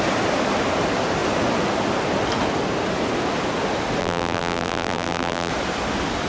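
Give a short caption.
River water rushing steadily through a weir, a continuous even hiss with no breaks.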